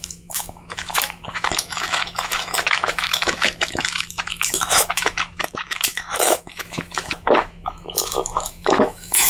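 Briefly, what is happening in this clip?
Close-miked eating sounds: a person biting and chewing king crab meat coated in thick alfredo sauce, in irregular loud bursts of crunching and smacking with quieter stretches between. A faint steady low hum runs underneath.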